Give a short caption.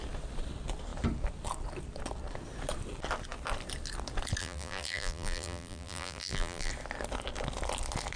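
Close-miked eating: repeated bites, chewing and crisp crunching of chicken and fried food, a dense run of irregular wet clicks and crackles.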